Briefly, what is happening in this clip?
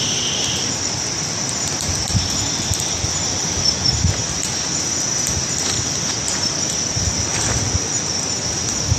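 Insects chirring in a steady, high, continuous trill.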